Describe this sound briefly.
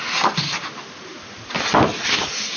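Pages of a large book being turned by hand.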